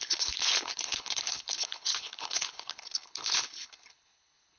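A Magic: The Gathering booster-pack wrapper being torn open and crinkled by hand, crackling in irregular bursts for about four seconds, with one short rustle near the end.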